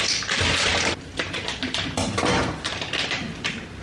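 Kitchen handling sounds: a string of clicks and knocks from plastic measuring cups against a stainless steel bowl, with rustling of a plastic flour packet about half a second to a second in and a louder knock a little past the middle.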